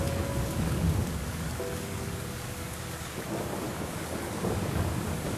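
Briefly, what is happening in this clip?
Thunderstorm ambience.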